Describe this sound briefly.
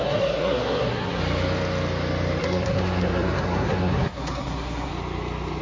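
Small engine running steadily with a droning hum. Its character shifts abruptly several times.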